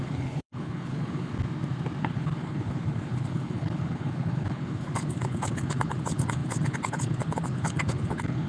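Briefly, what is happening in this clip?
Street ambience.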